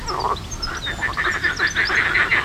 Liben Docks flooded - Frogs feast
During the flood the voices of frogs where reaching the bridge..
Česko, European Union